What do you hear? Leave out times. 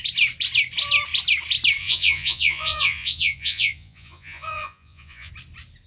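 Birds alarm-calling at a rat snake.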